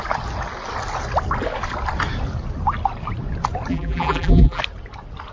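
Kayak paddle strokes splashing and choppy water slapping and lapping against the kayak's hull, over a steady low rumble of wind. A heavier thump against the hull a little past four seconds in is the loudest sound.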